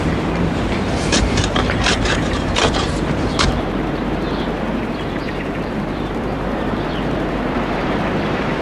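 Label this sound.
spade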